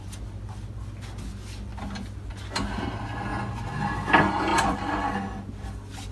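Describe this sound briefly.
Metal tool-rest banjo and tool rest being handled and slid into position on a lathe outrigger arm: light knocks and clicks.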